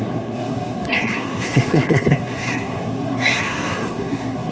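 Domestic cat meowing at someone holding a treat, begging for it: a meow about a second in, another about three and a half seconds in, and a longer one starting at the end. A few loud short knocks about two seconds in.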